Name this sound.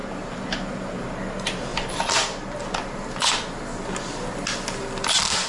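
impact driver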